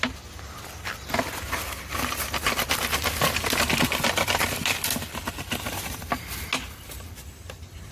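A large plastic bottle being handled and tipped out, with a dense run of rapid clicks and rattles in the middle as a snake slides out of it. Single sharp clicks come before and after.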